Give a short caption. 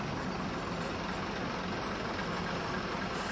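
Diesel engines of vintage AEC buses running as they pull round a mini-roundabout and pass one after another, first single-deckers.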